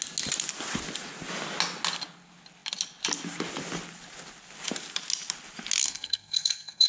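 Irregular light metallic clicks and taps of a nut driver and small bolt hardware as the 8 mm bolt holding the cylinder head is undone, with a few sharper clinks near the end.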